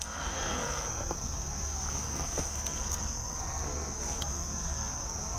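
Steady high-pitched insect chorus, a continuous drone like crickets, with a few faint clicks of small objects being handled.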